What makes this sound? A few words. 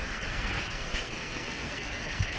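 stream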